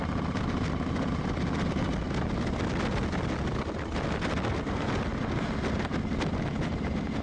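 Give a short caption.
Motorcycle engine running steadily at road speed, heard up close from the bike itself, with wind rushing and buffeting over the microphone.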